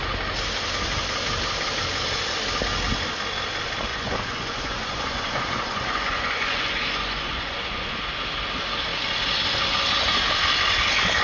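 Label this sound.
diesel engine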